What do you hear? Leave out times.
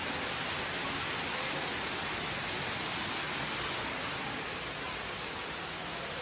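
A sheet of water pours down a glass wall and splashes into a shallow basin, making a steady, even rush of falling water.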